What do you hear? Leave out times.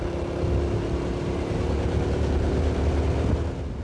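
Motorbike engine running while riding, with wind rumble on the microphone. The engine note shifts.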